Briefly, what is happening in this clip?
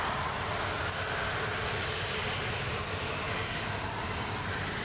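Twin General Electric CF34 turbofan engines of an Embraer 170 airliner running as it rolls out along the runway after landing. A steady jet rumble with a faint steady whine in it, slowly swelling and fading in the mid range.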